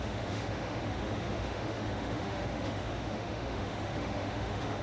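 Steady rush of a running blower fan, with a few faint small metal clicks from hands working the miter saw's blade arbor screw.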